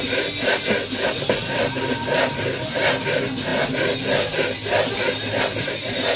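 Chef's knife slicing rolled basil leaves into ribbons on a bamboo cutting board: a run of repeated cuts, each blade stroke scraping and tapping on the wood.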